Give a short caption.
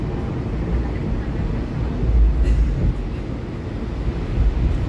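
Siemens Combino tram heard from inside the passenger area.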